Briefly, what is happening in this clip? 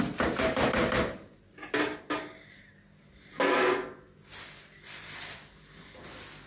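Plastic rubbish bags rustling and crinkling as they are handled, in irregular bouts with knocks and clatter of household items between them.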